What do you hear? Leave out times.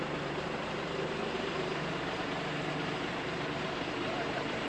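Crane truck's engine running steadily to drive its hydraulic loader crane as it lowers a strapped load of concrete slabs.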